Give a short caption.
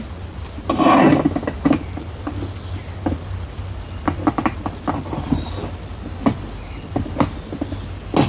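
Lathe parts and hand tools being handled and set down on a wooden bench: scattered clicks and metal-on-wood knocks.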